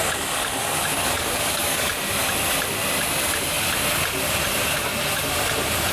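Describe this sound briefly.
Steam traction engine running slowly.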